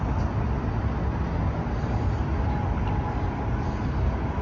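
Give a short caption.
Steady outdoor city background noise: a low rumble of traffic.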